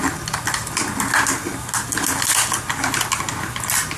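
Someone chewing a hard, crunchy chocolate-flavoured snack: faint, irregular crisp crunches.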